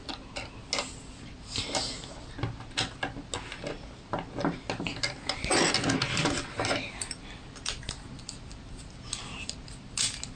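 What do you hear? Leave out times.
Meccano Junior plastic beams, bolts and nuts clicking and clacking as they are handled and screwed together by hand: scattered sharp clicks.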